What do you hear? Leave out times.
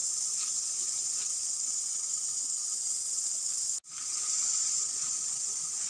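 A steady, high-pitched chorus of insects droning in forest, breaking off abruptly several times.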